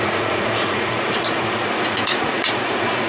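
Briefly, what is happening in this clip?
Metal spoon clinking against a ceramic bowl while eating: about seven short, sharp clinks at irregular intervals, over a steady low hum.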